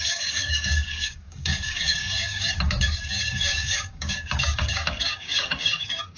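Wire balloon whisk beating a cream sauce in a stainless steel frying pan, its wires scraping and clicking against the pan in quick, continuous strokes, with a brief pause about one and a half seconds in. This is cold butter being whisked into the reduced cream a few knobs at a time to thicken the sauce.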